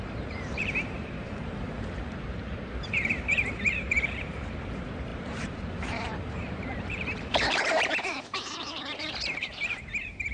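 Short bursts of high-pitched chirping calls over a steady low outdoor background, with a brief louder noisy burst about seven seconds in.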